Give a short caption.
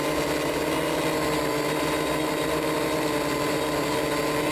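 Quadcopter's electric motors and propellers whirring steadily, heard from on board: a loud hum of several pitches that waver slightly as the motors adjust speed.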